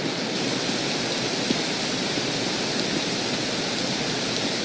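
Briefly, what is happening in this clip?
Steady rain falling on a lake's surface, with a few sharper drop ticks here and there.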